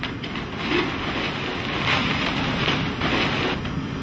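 Rustling and crinkling of sterile wrapping material as a wrapped surgical pack is handled and unfolded, with a few small clicks near the start and the rustling growing louder from about a second in.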